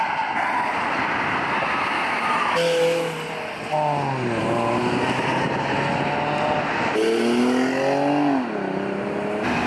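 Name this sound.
car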